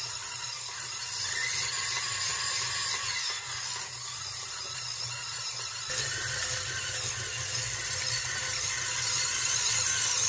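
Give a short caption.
Working model of a turbofan jet engine, switched on from its throttle box and running: a high whine with a rushing hiss.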